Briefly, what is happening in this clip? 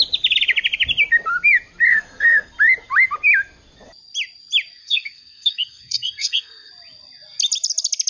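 White-rumped shama singing phrases of rapid, loud, sharply rising and falling whistled notes.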